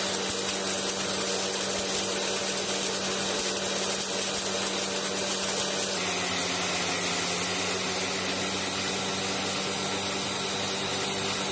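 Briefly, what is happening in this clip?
Small combined rice mill and grain crusher running: a steady motor hum under the dense rushing noise of the mill working the grain.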